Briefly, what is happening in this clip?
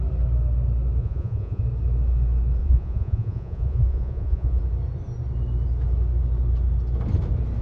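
Inside a CPTM Line 8 electric commuter train as it slows to a stop at a station: a steady low rumble.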